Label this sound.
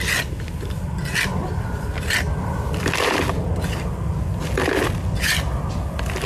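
scraping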